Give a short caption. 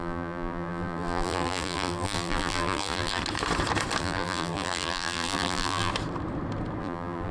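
Paper being handled, rustling and crinkling in long bursts with quieter gaps between.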